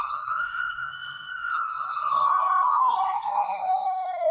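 A siren wailing: one long tone that begins abruptly, rises a little, then falls slowly in pitch for several seconds before sweeping quickly back up near the end.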